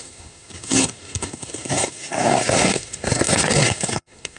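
Footsteps crunching through deep snow, a few uneven steps that grow louder in the second half, then stop suddenly near the end.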